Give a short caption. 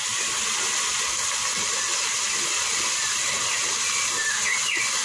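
Beaten eggs sizzling as they go into hot tomato sauce in an aluminium pot.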